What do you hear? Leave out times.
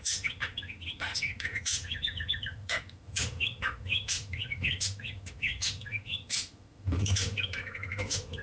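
Pet budgerigars chattering.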